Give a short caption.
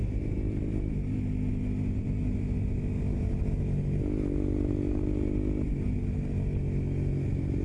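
Suzuki GSX-R125's single-cylinder four-stroke engine, breathing through an aftermarket muffler, heard close from the bike while riding. Its revs climb and drop again and again with the throttle and gear changes.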